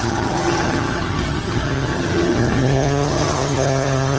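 Demolition derby cars' engines revving, rising and falling in pitch over a steady low drone.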